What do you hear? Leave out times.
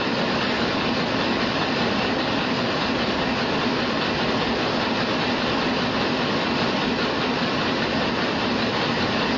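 Heidelberg SORMZ two-colour offset printing press running steadily as it prints, a continuous even mechanical noise with no pauses.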